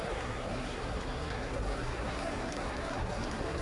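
Steady low rumble of riding noise, wind on the microphone and tyres rolling, from a bicycle fitted with a Superpedestrian Copenhagen Wheel electric hub, riding in eco assist mode; the hub motor itself is super quiet.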